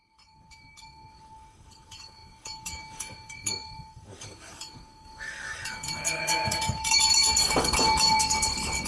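Sheep bleating, louder from about halfway through. Under them is a held, ringing bell-like tone with light clinks, starting shortly after the opening.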